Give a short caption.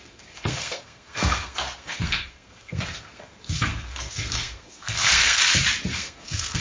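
Irregular footsteps crunching and scuffing over debris on a floor, in short uneven bursts.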